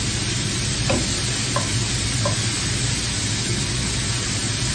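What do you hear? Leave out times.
Chicken strips sizzling in hot oil in a frying pan while being stirred with a wooden spoon: a steady frying hiss.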